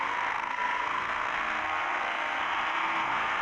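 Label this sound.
diesel engine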